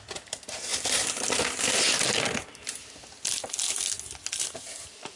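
Plastic and foil MRE ration packaging crinkling as it is handled. There is a longer spell of rustling in the first half and a shorter one about three and a half seconds in.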